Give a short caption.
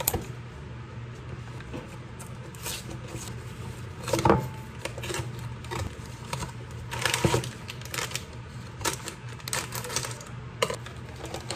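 Kitchen prep sounds at a glass mixing bowl: clinks and knocks as pancake mix is poured in and handled.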